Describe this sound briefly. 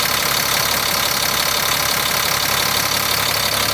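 A 1996 Freightliner FL70's Caterpillar 3126 7.2 L inline-six turbo diesel idling steadily.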